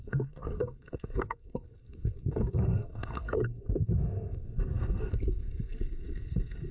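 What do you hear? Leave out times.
Water gurgling and sloshing close to the microphone, with frequent knocks and clicks throughout.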